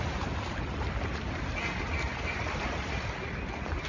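Steady rushing noise of a large flock of mallards flying in and settling into flooded timber, with a faint chorus of duck calls from about two seconds in to near the end.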